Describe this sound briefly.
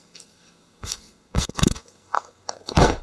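A cardboard phone box and its seal being handled and worked open: a scatter of sharp clicks, taps and short tearing sounds.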